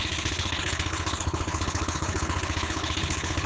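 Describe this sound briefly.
Miniature steam traction engine under way on the road, a steady mechanical clatter over a low running drone.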